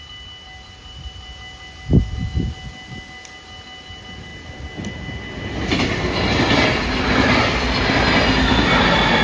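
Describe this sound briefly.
Dutch level-crossing bells ringing steadily, with several low thumps scattered through the first two-thirds.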